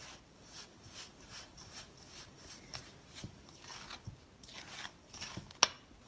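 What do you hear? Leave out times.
Spatula stirring and scraping a crumbly flour-and-salt play dough mix in a stainless steel bowl.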